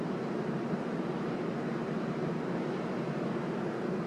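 R46 subway train pulling out of the station and running off into the tunnel, a steady rumble of wheels on rail.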